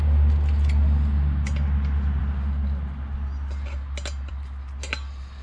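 A loud low rumble, strongest at the start and slowly fading, with a few sharp metallic clicks of an adjustable spanner on the brass Y piece of a refillable LPG bottle's filling valve.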